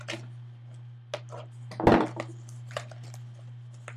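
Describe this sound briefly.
Trading-card packaging handled by hand: foil pack wrappers crinkling and cardboard box packaging tearing, in irregular bursts of rustling and crackling, over a steady low hum.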